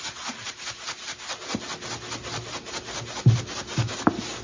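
Dry ground seasoning being shaken from a plastic spice shaker bottle into a mixing bowl: a fast, even rattling shake that stops shortly before the end, with a couple of soft low knocks near the end.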